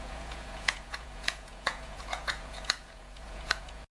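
A small plastic powder compact being handled: a scatter of light clicks and taps of plastic case and fingernails, about eight in the space of three seconds.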